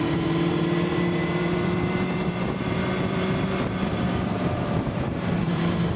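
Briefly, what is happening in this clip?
Motorcycle engine running under way, heard from the rider's seat.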